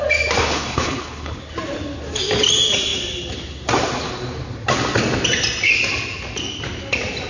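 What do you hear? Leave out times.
Badminton doubles rally.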